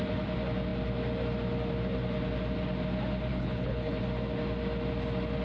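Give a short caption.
Cabin noise of an Embraer 175 taxiing, heard from a seat over the wing: its General Electric CF34 turbofan engines at taxi power give a steady hum with two steady tones over a low rumble.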